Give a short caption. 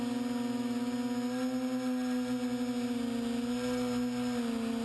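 A radio-controlled model airplane's motor and propeller, heard close from the camera mounted on the plane.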